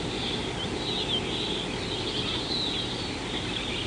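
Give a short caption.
Birds chirping and calling, many quick high notes coming thick and fast over a steady background hiss.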